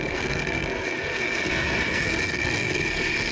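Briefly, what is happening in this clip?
Falcon 9 first stage's Merlin engine thrust during its droneship landing burn.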